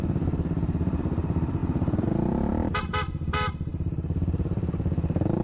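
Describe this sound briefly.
Kawasaki Dominar 400's single-cylinder engine running under way, its pitch rising and falling several times as it is revved up and eased off.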